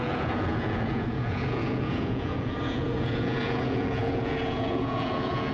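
Twin-engine Boeing 777 jet airliner climbing out after takeoff. Its engines make a loud, steady rumble with a faint whine, and the tone sinks slightly as the aircraft passes overhead.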